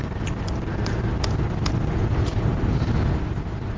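Steady low room hum with several faint, sharp clicks scattered through it: laptop keys being pressed to run notebook cells.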